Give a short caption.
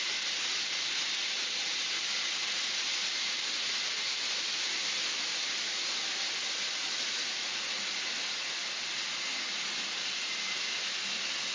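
Model trains running on a layout's track.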